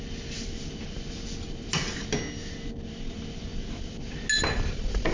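Dishes and cutlery clinking: a couple of light clinks about one and a half seconds in, then a sharper ringing clink followed by a run of low knocks and bumps as a plate is handled on the counter near the end.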